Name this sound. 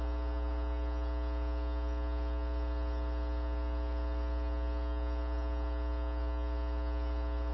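mains hum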